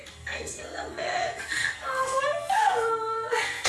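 A woman's wordless vocalizing, drawn out and sliding up and down in pitch, the pleased sound of someone who has just tasted the food.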